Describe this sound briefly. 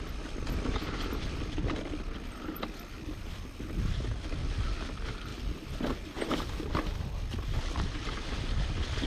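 Mountain bike riding down a steep, rocky trail, heard from an action camera on the bike or rider: tyres rolling and knocking over rocks and roots and the bike rattling, over a steady rumble of wind on the microphone.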